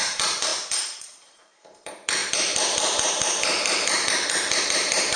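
Fast hammering into a masonry wall to break a hole through it: a run of sharp strikes that dies away, a lull of about a second, then a steady stretch of rapid strikes lasting about three seconds.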